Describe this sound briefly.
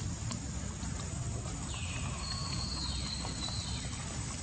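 Outdoor ambience dominated by a steady high-pitched insect drone over low rumbling background noise.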